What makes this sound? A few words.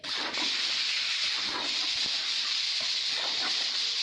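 hiss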